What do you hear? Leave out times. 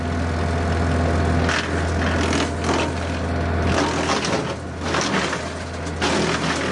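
John Deere 2038R's three-cylinder diesel running steadily, driving a Frontier WC1105 PTO wood chipper.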